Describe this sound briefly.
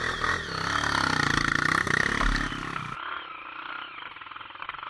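Dirt bike engine running through a helmet camera as the bike works up a rutted trail, the revs rising and falling.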